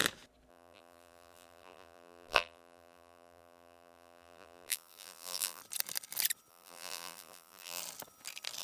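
Small hand-work noises of swapping the hinges on a plastic filament box: a single sharp click about two and a half seconds in, then a run of irregular clicks, taps and scrapes from screws and plastic parts being handled.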